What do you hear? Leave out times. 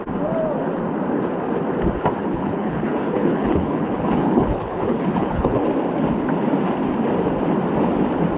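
Whitewater creek rapids rushing and splashing around a kayak running through them, with a few low thumps.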